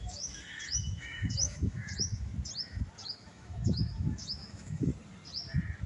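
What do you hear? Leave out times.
A small bird calling over and over.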